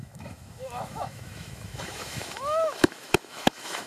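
Wind rumbling on the microphone with faint distant shouting, then one short rising-and-falling whoop of a cheer. Three sharp clicks follow in quick succession near the end.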